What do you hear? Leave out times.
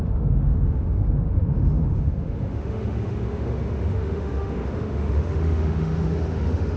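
Road and engine noise inside a moving car: a steady low rumble.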